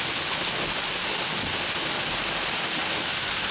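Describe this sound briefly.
Torrential thunderstorm rain driven by strong wind, a steady, loud rush of noise.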